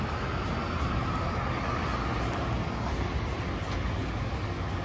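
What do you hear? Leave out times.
Road traffic: cars and other vehicles driving past on a busy street, a steady mix of engine rumble and tyre noise.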